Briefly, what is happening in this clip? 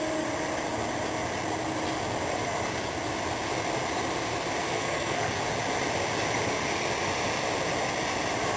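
Electric locomotive hauling a passenger train out of a station.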